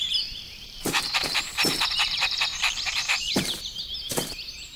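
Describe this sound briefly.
Birds chirping in a soft garden ambience.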